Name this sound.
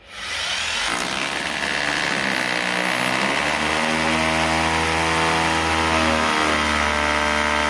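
electric drill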